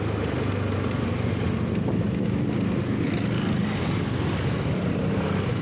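Motorcycle engine running at low speed in slow, congested traffic: a steady low engine hum with road and wind noise on the microphone.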